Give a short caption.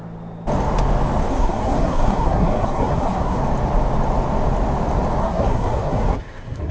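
Car road noise heard from inside the cabin, a steady rumble of tyres and engine on a gravel road.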